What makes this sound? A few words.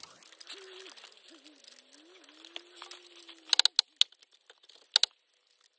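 knocking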